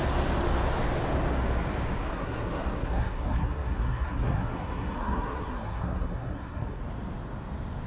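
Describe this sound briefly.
Cars and heavy diesel trucks passing close by in city traffic, a steady low engine rumble with tyre noise.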